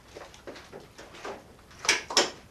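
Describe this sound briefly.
Plaster being stripped off a log wall with a hand tool.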